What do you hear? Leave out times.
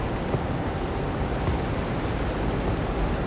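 Rushing water from wall-high indoor waterfalls, a steady full hiss that cuts in suddenly out of silence.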